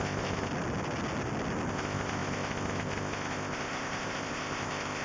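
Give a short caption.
Steady rush of wind buffeting an outside-mounted camera microphone on a Mitsubishi Lancer Evo III rally car at speed on gravel, with tyre and road noise blended in.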